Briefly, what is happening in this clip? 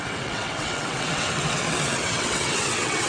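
Jet airliner, an Airbus A321 narrow-body, flying low on its landing approach. Its engine noise swells steadily louder as it closes in overhead, the hiss spreading higher in pitch as it nears.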